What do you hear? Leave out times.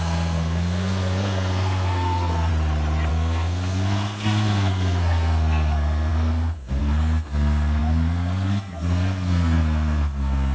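Mitsubishi Delica L400 Space Gear's 2.8-litre intercooled turbo diesel engine labouring in low gear up a steep dirt slope, its revs rising and falling over and over with a few brief drops.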